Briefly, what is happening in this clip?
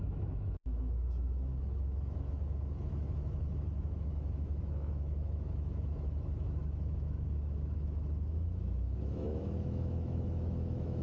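Jabiru 3300 six-cylinder air-cooled aircraft engine and propeller running steadily, heard from inside the cockpit.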